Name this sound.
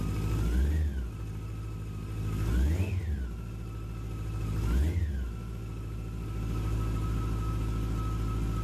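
motorcycle exhaust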